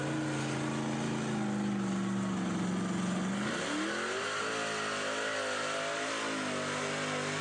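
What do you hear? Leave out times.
Lifted four-wheel-drive pickup trucks' engines revving hard while pushing through deep mud.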